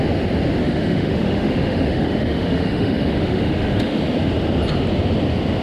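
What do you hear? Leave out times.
Mountain stream water rushing steadily.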